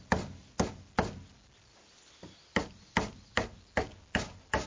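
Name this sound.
hewing axe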